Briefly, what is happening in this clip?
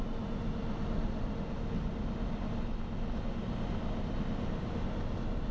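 Steady engine drone and road noise heard inside the cab of a truck cruising at highway speed, with a low hum that holds even throughout.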